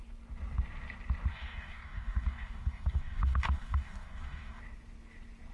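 Hollow knocks and thumps on a plastic fishing kayak's hull: scattered single knocks, then a loud cluster of several about three seconds in, over a low steady rumble.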